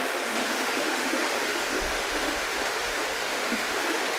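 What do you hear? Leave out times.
River water rushing steadily, an even hiss of flowing water throughout, with a few brief low thumps.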